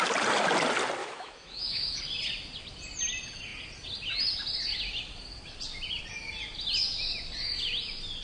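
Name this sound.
birds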